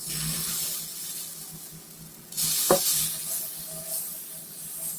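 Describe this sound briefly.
Dosa batter sizzling as it is ladled onto a hot oiled tawa and spread in circles with the back of a steel ladle.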